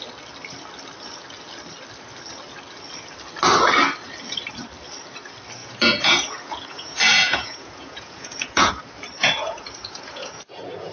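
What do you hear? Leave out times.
A steel spoon stirring thick, wet pumpkin curry in an aluminium pot.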